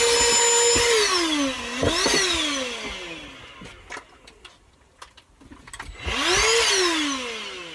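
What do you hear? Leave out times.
A vacuum cleaner's motor switched on and off again and again.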